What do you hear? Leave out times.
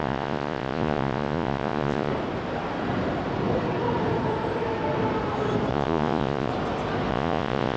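Steady traffic noise on a busy city street: running vehicle engines and tyre noise.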